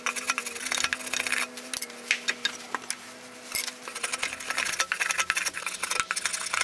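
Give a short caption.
A hand rasp scraping across an ash axe handle in quick back-and-forth strokes, shaping the wood. Sharper knocks come in the later part.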